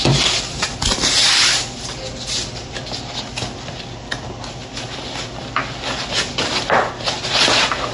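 Hands handling a padded nylon rifle case: fabric rustling and rubbing as a flat panel is lifted and pushed into a compartment. There are a few knocks, and one sharp click about three-quarters of the way through.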